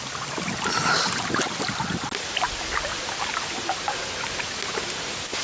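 Small waves lapping and splashing against a canoe hull, with a few sharp knocks; near the end this gives way to a steady hiss.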